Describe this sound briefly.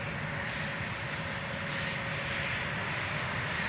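Twin TF34 turbofan engines of A-10 Thunderbolt II jets running on the airfield: a steady rush of jet noise with a high whine that swells and fades as the aircraft move.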